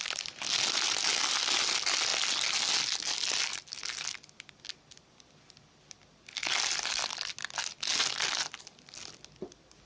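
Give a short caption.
Thin clear plastic bag crinkling and rustling as hands handle it and take the small tin out, in four bouts with short quiet gaps.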